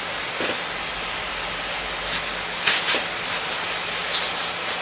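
Thin plastic bag crinkling in a few brief, faint bursts as a kitten wriggles and paws inside it, the loudest crinkles about three seconds in.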